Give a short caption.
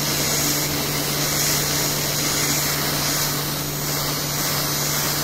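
Hot-air SMD rework station blowing a steady hiss of hot air through its nozzle onto an SSD circuit board, heating the main controller chip at 350 °C to reflow its solder.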